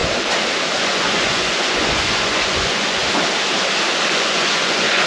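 Steady, even outdoor background hiss, with a few faint light taps.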